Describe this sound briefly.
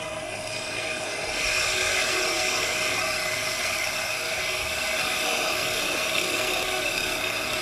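Wood lathe running with a steady motor tone while a hand-held turning tool cuts the spinning wood, a continuous scraping cutting noise.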